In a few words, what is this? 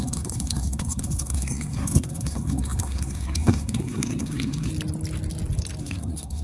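wind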